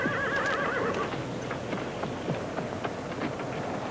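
A horse whinnies: one wavering call, just over a second long, at the start, followed by faint scattered clicks.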